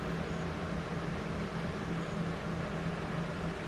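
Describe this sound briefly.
Steady low machine hum of room equipment.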